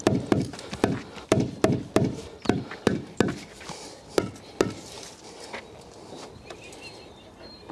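Rubber mallet tapping an aerated concrete block down into its bed of thin-set block adhesive to seat it level: a quick run of about a dozen dull knocks, roughly three a second, then a few lighter, sparser knocks a little later.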